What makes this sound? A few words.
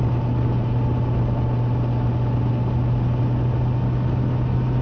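motorcycle engine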